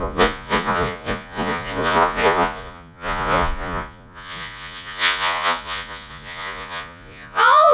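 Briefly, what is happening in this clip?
Packaging of Topps Chrome Black baseball card boxes crinkling and tearing in irregular bursts as the boxes are unwrapped, handled and opened.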